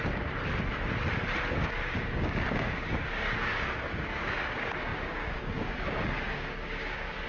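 Wind buffeting the microphone on a tour boat's deck, over a steady engine hum and rushing water.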